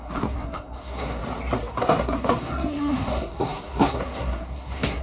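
Ring-light accessories and their packaging being handled: irregular rustles and clicks, over a steady low hum.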